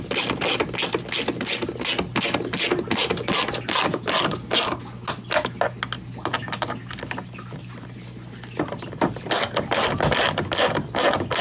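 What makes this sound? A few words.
ratchet wrench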